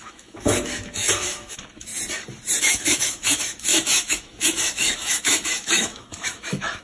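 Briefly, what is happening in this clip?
A four-month-old puppy coughing in repeated short bouts: the cough of a confirmed case of kennel cough, though the uploader notes it can resemble reverse sneezing. Dog claws click and scuffle on a hardwood floor.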